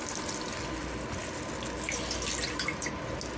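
Black liquid dye poured from a cup onto a skein of wool yarn in a metal pan: a quiet trickle with small drips and splashes, and a light knock near the end.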